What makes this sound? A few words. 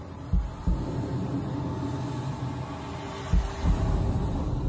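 drone music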